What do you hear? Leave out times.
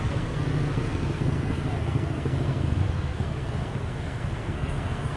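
Busy city street ambience: a steady rumble of car and motorbike traffic, with crowd voices mixed in.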